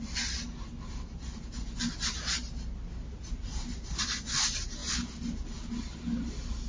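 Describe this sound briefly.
Charcoal stick scratching across sketchbook paper in a series of short, faint strokes.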